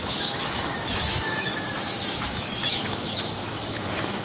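Birds chirping in short bursts over a steady hiss of a wet street.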